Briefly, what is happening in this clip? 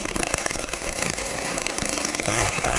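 Small two-stroke brush cutter engine, the Green-brand 22cc, running at idle.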